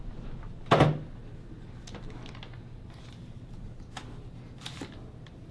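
Sheets of paper being shuffled and flipped through by hand on a desk: a series of short crisp rustles and snaps, the sharpest about half a second in and a cluster near the end.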